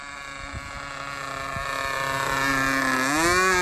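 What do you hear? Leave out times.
Seagull Models Super Chipmunk RC model airplane's motor droning in a flyby.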